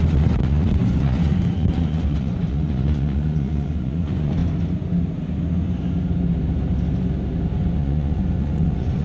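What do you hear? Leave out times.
A Wright Eclipse single-deck bus heard from inside the passenger saloon while on the move: its diesel engine and drivetrain run steadily. The engine note rises and falls a few times.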